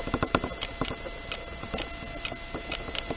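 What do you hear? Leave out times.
Wooden whirligig mechanism running, its moving parts making quick, irregular clicking and rattling over a steady hum.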